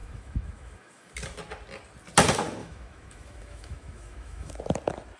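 Knocks and clatter of household objects being handled on a tiled floor: a dull knock about half a second in, some rattling, a sharp loud clack a little before the middle, and a few lighter knocks near the end.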